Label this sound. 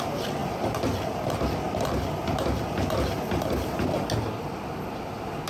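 wok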